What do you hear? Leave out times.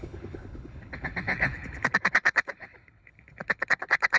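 Duck calls blown in several short runs of rapid, chattering notes, close and loud.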